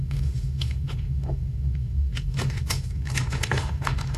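Clear plastic binder pocket sleeves crinkling and clicking as photocards are slid into them, a quick irregular run of small taps and rustles.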